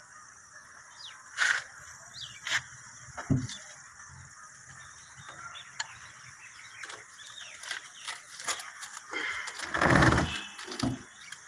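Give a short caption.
Scattered knocks and clicks of plastic water pipes and fittings being handled and fitted together.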